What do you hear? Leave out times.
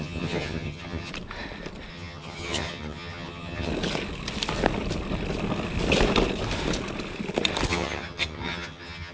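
Mountain bike rolling fast down rough dirt singletrack: a continuous rumble of tyres on dirt and rock, with scattered sharp knocks and rattles as the bike hits bumps.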